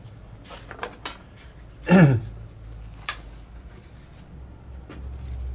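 Light clicks and taps of hand work at a model-building bench, handling balsa parts and glue. About two seconds in there is one short squeak that falls quickly in pitch, the loudest sound here.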